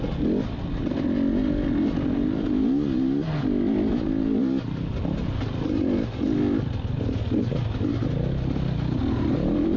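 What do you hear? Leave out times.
Gas Gas EC 250 two-stroke enduro bike's engine being ridden hard over rough dirt, its pitch rising and falling again and again as the throttle is opened and shut, with short drops in loudness between pulls.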